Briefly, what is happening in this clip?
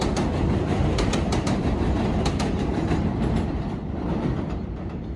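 New York City subway L train passing through the station, its wheels clicking rapidly over the rail joints.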